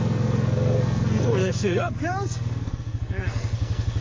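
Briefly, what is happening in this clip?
Four-wheeler ATV engine revving up and down over and over as the quad is driven through mud and standing water, its pitch rising and falling with the throttle, with mud and water splashing against the machine.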